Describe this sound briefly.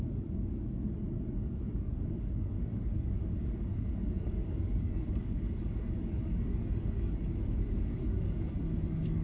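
Inside the cabin of a Boeing 737-800 landing.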